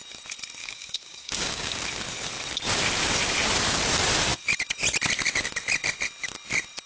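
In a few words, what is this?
running water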